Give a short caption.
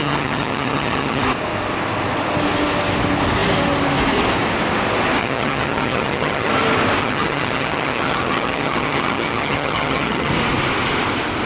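Buses running in city street traffic.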